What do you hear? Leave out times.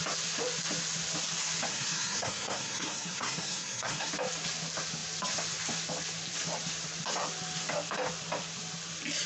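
Wooden spatula stirring and mashing boiled potatoes in hot oil in a kadhai.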